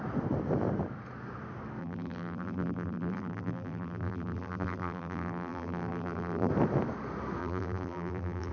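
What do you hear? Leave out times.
Motorcycle engine running as it rides slowly, heard with wind rushing over the helmet-mounted microphone and road traffic alongside. It is a steady noise that swells louder a few times.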